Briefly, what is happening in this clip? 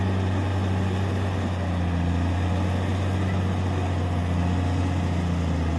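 Caterpillar D6R XL bulldozer's diesel engine running steadily while working.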